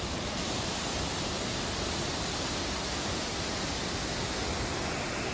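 Aharbal waterfall, a large river fall plunging into a rocky gorge, giving a loud, steady rush of crashing white water.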